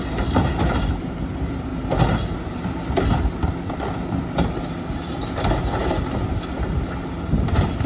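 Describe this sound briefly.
Front-loading garbage truck with a Curotto Can arm running at idle while its hydraulics work the arm to lift and tip recycling carts, with sharp knocks and bangs of the plastic carts against the can several times.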